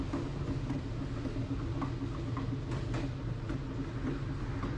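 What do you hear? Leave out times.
Alaska Railroad passenger train rolling along the track, heard from on board at the rear: a steady low rumble with scattered sharp clicks from the wheels on the rails.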